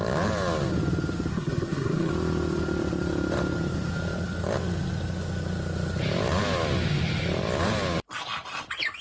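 A car engine running steadily with road and traffic noise, heard from an open-top vehicle. It cuts off abruptly about eight seconds in, and rapid high-pitched squeaks and whines follow.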